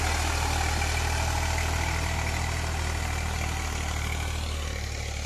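Eicher 380 tractor's diesel engine running steadily under the load of a rotavator tilling deep mud. The sound eases a little near the end.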